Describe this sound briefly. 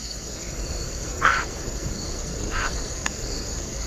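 Eurasian jay giving harsh, rasping screech calls, about a dozen short ones at irregular intervals.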